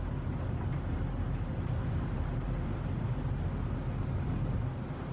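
Steady low engine rumble of a ship underway, with wind buffeting the microphone.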